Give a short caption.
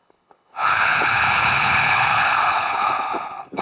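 A performer breathing out hard into a handheld microphone.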